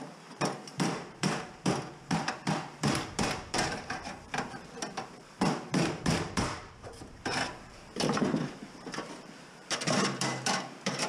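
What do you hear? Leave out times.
Sheet-metal computer case being taken apart by hand: repeated sharp metal clanks, clicks and rattles as parts are pried and knocked loose.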